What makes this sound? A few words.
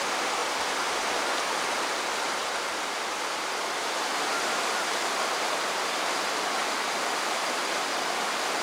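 river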